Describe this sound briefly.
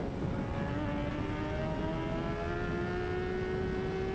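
Large sport motorcycle engine running at speed, its pitch slowly rising and falling as it pulls through the gears.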